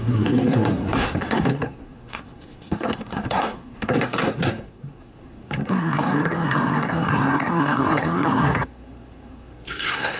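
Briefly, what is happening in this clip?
Kitchen handling sounds: a drawer and a run of clicks and knocks.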